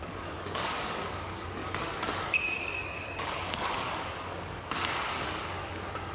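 Badminton rally: racket strikes on the shuttlecock and players' footfalls echoing around a large sports hall, with a short high squeak, like a court shoe, about two and a half seconds in.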